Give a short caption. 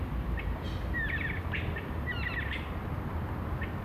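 Forest birds calling.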